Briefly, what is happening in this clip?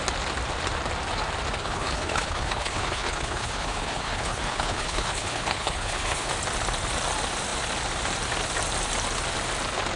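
Steady rain falling on a surface, an even hiss.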